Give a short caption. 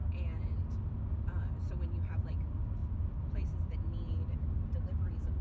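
Steady low rumble of engine and tyre noise heard from inside a vehicle cabin at highway speed, with quiet talking over it.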